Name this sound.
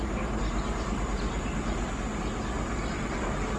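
crawler tractor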